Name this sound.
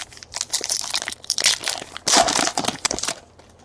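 card pack wrapper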